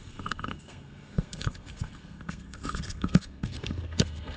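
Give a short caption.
Scattered clicks, taps and scraping of handling noise as a handheld camera and hand move over a car's rear-seat trim and door inside the cabin.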